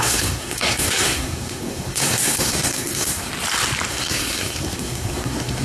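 Hands kneading, stretching and pressing a large lump of slime, with a few sharp pops and crackles at irregular moments.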